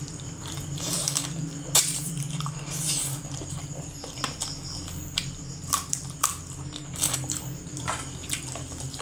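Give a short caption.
Close-up chewing and lip-smacking as a person eats rice and chicken curry by hand, with many short wet mouth clicks and smacks.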